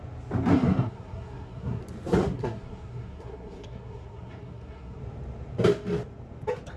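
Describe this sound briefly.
Irregular knocks and rattles from tools and gear being handled against a freezer's sheet-metal cabinet, a few separate clusters over a steady low hum.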